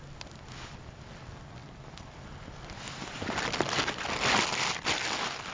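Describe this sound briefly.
Newly lit campfire of dry twigs crackling and snapping, with sharp pops throughout.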